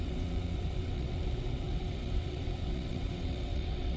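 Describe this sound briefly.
Small R290 refrigeration unit running: a steady hum from its compressor with an airy hiss over it, as the freshly replaced coil system is charged close to its target pressures and the cooler pulls its temperature down.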